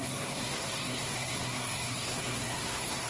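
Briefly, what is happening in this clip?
C-130H Hercules turboprop engines running on the ramp.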